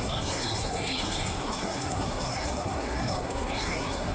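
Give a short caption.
Outdoor ambience.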